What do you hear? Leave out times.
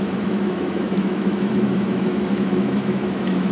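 Steady low mechanical hum over an even hiss: a constant background drone in the room.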